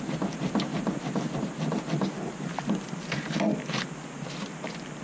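Handling noises: scattered small clicks and knocks as a gloved hand works at the battery leads and strap inside a boat console's battery compartment, with one louder knock a little past halfway.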